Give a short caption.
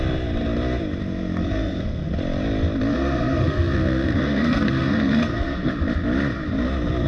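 Dirt bike engine heard close up from the rider's own bike, its revs rising and falling constantly as it is ridden hard along a race trail.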